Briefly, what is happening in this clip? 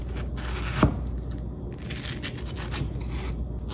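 A paring knife peeling and cutting a ripe mango on a plastic cutting board: faint scraping and rubbing strokes of the blade through the skin and flesh.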